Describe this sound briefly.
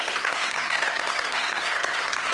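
Audience applauding steadily.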